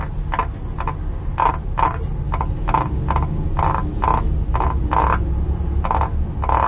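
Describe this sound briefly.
Male frog 'purring'.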